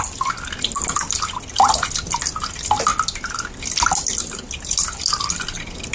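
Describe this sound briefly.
Old coolant draining from the opened drain bolt at a Honda Magna 250's water pump into a container: a fast, irregular patter of drops splashing into the liquid, with short plinking notes.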